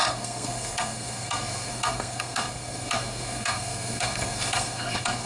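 Floppy drive attached to an Amiga 500 clicking steadily, about two sharp clicks a second with fainter ticks between some of them, over a low steady hum.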